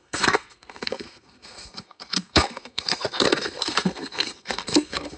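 Clear plastic packaging holding blue butt splice connectors being opened and handled: irregular crinkling with sharp clicks.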